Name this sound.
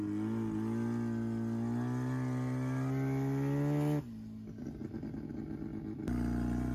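car engine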